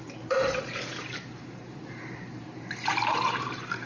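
Water poured from a glass into a steel saucepan of moringa leaves, hitting with a sharp splash about half a second in. A few seconds later water runs from a jug into the drinking glass, its note rising slightly as the glass fills.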